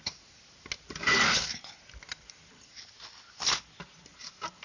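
Handling noise of CRT TV circuit boards with metal shields being lifted and turned over: a short rustle about a second in, a sharp knock a little before four seconds, and lighter clicks between.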